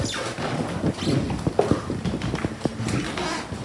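Footsteps on a hardwood floor: soft, irregular knocks and shuffles of people walking, with faint talk in the background.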